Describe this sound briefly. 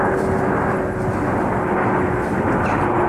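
Distant engine drone with a steady tone that slowly falls in pitch, under a haze of outdoor background noise.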